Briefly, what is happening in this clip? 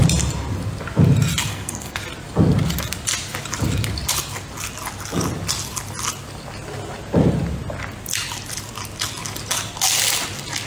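Close-up chewing and mouth sounds of a person eating fried fish and rice, in repeated bites. Wooden chopsticks click against the bowl now and then.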